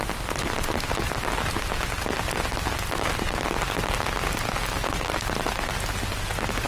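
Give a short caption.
Steady rain: a dense, irregular patter of separate drops tapping close by over a soft wash of rainfall.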